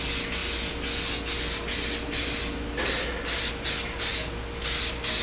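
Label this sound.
spray paint can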